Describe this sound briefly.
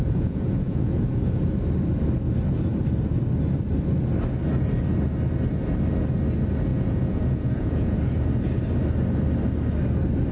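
Boeing 737-700 cabin noise during the climb after takeoff: the steady low roar of the engines and the airflow, heard from a window seat, with a faint steady hum above it.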